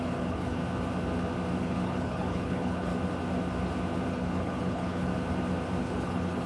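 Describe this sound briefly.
A steady mechanical hum with several constant tones and no change in level: the background drone of a running room appliance.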